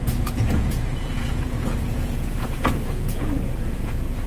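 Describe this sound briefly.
MAN Lion's City city bus's diesel engine idling with a steady low rumble while the bus stands still, heard from the driver's cab. A few sharp clicks sound over it.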